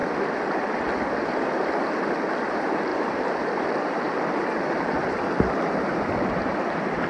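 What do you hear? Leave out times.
Creek water flowing steadily, with a handful of short knocks.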